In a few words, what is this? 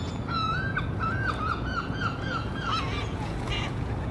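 water bird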